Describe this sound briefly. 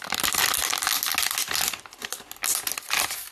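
Crinkly plastic bag of Haribo Trekdrop licorice crinkling and crackling as it is handled, torn open and the licorice strips pulled out, with short pauses between bursts of handling.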